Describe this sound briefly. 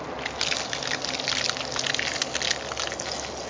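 Fish fillets frying in hot peanut oil: a steady sizzle.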